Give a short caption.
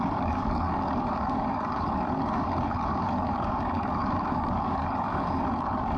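Steady rushing wind noise with a low rumble on the microphone of a camera carried by a running runner.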